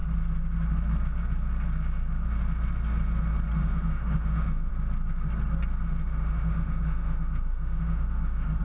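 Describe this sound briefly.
4x4's engine running at a steady low drone with tyre and driveline noise as it crawls through snow, heard from a camera on the hood.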